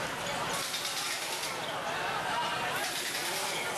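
Several voices of players and onlookers shouting and chattering around a five-a-side football game, with short bursts of hiss about a second in and again near three seconds.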